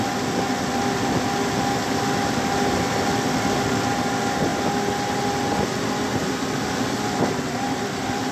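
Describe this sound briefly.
Massey Ferguson 399 tractor's six-cylinder diesel engine running steadily as the tractor drives along.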